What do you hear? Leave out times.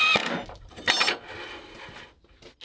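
Cordless drill-driver driving screws into a formwork board: a quick series of short whirring bursts, each rising and falling in pitch and stopping abruptly, after a few faint handling clicks.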